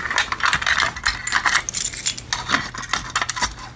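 A ring of keys jangling and clicking as a key works the lock of a Simplex 2099-9754 fire alarm pull station to close it. Irregular metallic clicks and jingles, busiest in the first two seconds, then sparser.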